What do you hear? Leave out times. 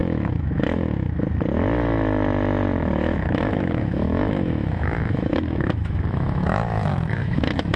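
Sport quad's engine, heard up close on board, revving up and down hard as it is ridden over rough ground, its pitch climbing and dropping again and again.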